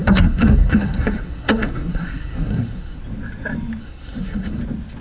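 Several sharp clicks and knocks in the first two seconds, then softer rustling and handling noise from people moving about in a small aircraft's cabin.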